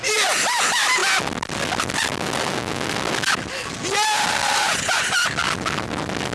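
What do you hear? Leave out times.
Steady wind rushing over the onboard microphone of a slingshot ride capsule in flight, with the two riders laughing and shouting over it at several points.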